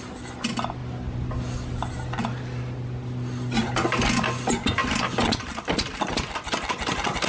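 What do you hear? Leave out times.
1914 Novo hit-and-miss gasoline engine being started: a steady hum with scattered clicks as the flywheel is turned by hand.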